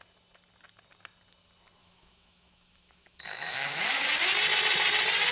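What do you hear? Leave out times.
Cordless drill driving two screws into wall studs: a few short trigger taps.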